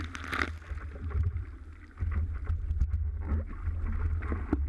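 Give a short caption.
Sea water splashing and sloshing over an action camera mounted on the nose of a stand-up paddleboard, over a steady low rumble of wind and water buffeting the housing.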